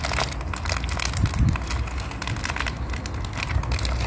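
Plastic wrapping crinkling and crackling in irregular bursts as a bag is handled and pulled out of a plush toy.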